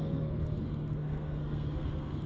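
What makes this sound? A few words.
engine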